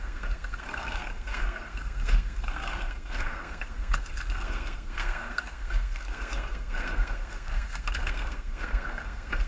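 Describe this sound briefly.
Rowing eight (8+) racing shell being rowed at race pace: oars clunk in their oarlocks and sliding seats roll on their tracks, making rhythmic knocks that repeat stroke after stroke over a steady rushing hiss and low rumble.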